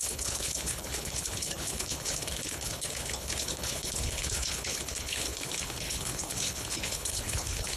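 Ice crackling and ticking: a dense, steady run of tiny irregular clicks over a soft hiss, with a low rumble underneath.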